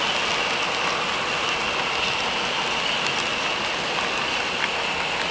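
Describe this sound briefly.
Model railroad freight cars rolling along the track: a steady hiss of small metal wheels on rail, with a few faint light clicks.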